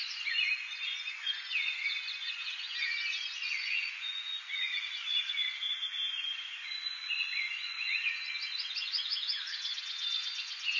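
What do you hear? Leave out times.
Morning birdsong: several songbirds chirping and whistling at once in a continuous, overlapping chorus of high notes.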